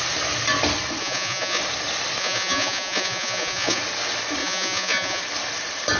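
Ground pork, shrimp and onions sizzling in oil in a stainless steel pan while a spatula stirs them. The spatula scrapes and knocks against the pan every second or two, with a quick cluster of knocks near the end.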